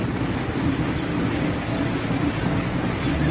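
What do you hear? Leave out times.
Steady outdoor background noise with wind rumbling on the microphone and a faint low hum underneath.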